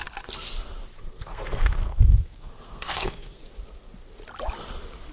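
Rustling and scraping of fishing gear being handled near the microphone, in irregular bursts, with a dull low bump about two seconds in.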